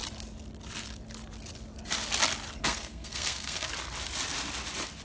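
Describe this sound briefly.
Clear plastic bag crinkling and rustling in a series of bursts as litter is stuffed into it by hand.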